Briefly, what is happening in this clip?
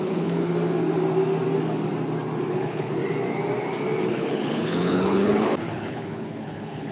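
A motor vehicle engine running nearby.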